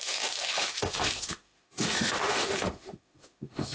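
Plastic packaging crinkling and rustling in several bursts as a plastic-wrapped CGC graded comic slab is handled.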